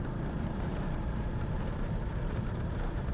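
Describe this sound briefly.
Motorcycle engine running steadily, heard from the bike as it rides along, with road and wind rush.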